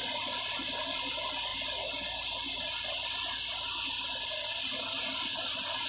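Tractor-driven wheat thresher running steadily under load as sheaves are fed in: a continuous, even rushing hiss from the drum and blower, with a faint low hum beneath.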